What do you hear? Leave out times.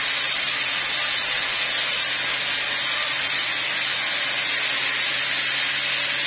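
Large band sawmill running steadily, its blade cutting through teak logs, with a continuous harsh, noisy sawing sound over a low machine hum.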